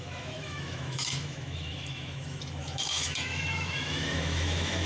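A metal utensil clinking against a cooking pot twice, a little over a second in and about three seconds in, over a steady low hum.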